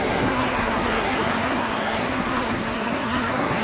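Steady industrial background roar of ventilation and machinery, with a constant low hum underneath.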